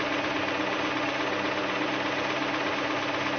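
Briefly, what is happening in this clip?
Replacement Toyota V8 engine idling steadily with a rhythmic knock, which the owner takes for rod knock in a bad engine.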